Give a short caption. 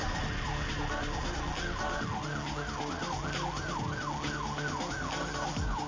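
Police car siren wailing.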